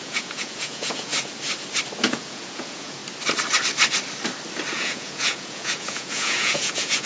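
A run of faint, short strokes: a water brush pen brushing watercolour paint across sketchbook paper.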